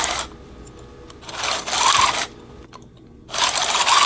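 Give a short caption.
3D-printed plastic worm gear and spur gear meshing as the spur gear is turned by hand, back-driving the sloped-tooth worm.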